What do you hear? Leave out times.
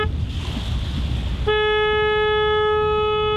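Boat horn sounding three long blasts.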